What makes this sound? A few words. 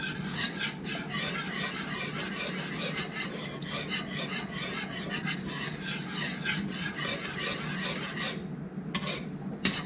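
whisk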